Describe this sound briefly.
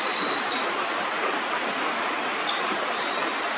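Insects chirring steadily at a high pitch.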